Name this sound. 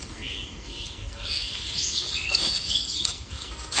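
bird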